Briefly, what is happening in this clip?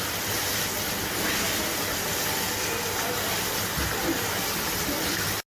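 Bubbling sugar syrup in a stove-top pan as fried gram-flour boondi is tipped in and stirred with a silicone spatula, over a steady low hum and hiss.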